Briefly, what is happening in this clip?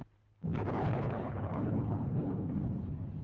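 Artillery shell explosions on an old film soundtrack.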